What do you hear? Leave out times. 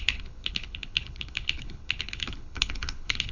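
Fast, continuous typing on a Roxy 65XT FE custom mechanical keyboard with SP-Star Vanilla switches, Domikey Hush keycaps, an FR4 leaf-spring plate and a stacked acrylic case.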